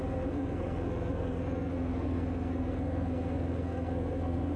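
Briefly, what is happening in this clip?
Light training aircraft's piston engine and propeller running with a loud, steady drone that does not change in pitch or level.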